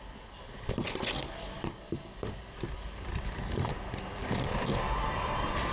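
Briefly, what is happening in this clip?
Camera handling noise: about ten sharp, irregular clicks and knocks as the camera is moved and set, over a steady hiss.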